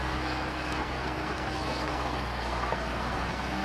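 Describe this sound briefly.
Car driving on a dirt road, heard from inside the moving vehicle: a steady engine drone under the rumble of tyres and road noise.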